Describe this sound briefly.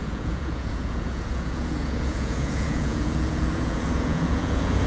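City road traffic at an intersection: passing cars and a minibus, engines and tyre noise over a heavy low rumble.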